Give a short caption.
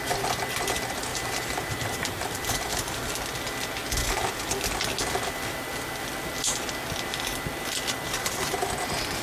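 Sheet of origami colour paper being creased and pinched into shape by fingers: light crinkling and rustling with scattered crisp clicks as folds snap flat.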